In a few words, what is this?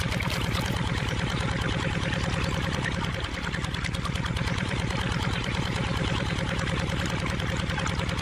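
water pump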